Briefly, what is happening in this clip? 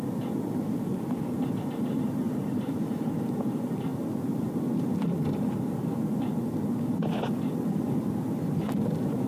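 Road and engine noise inside a moving car's cabin: a steady low rumble.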